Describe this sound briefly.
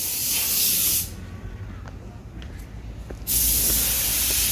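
Steady windy hiss with a low rumble underneath.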